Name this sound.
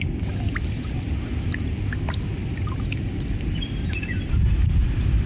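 wind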